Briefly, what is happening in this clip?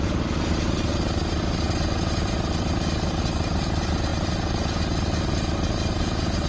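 Small engine running steadily at an even speed with a rapid chugging beat.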